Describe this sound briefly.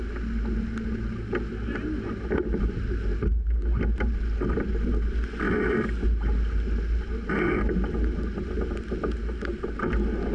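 Strong wind buffeting the microphone of a sailboat heeling in a gale, with waves rushing and splashing along the hull.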